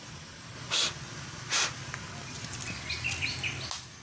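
Two sharp smacks, about one and just under two seconds in, then faint high bird chirps over a steady low hum.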